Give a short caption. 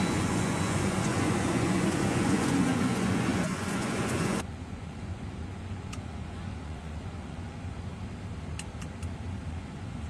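Loud jet engine noise of a taxiing MD-80-series airliner on the apron.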